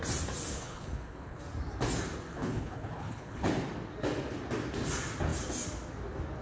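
Boxing gloves landing in irregular punches during sparring: several sharp thuds a second or so apart, over steady gym noise.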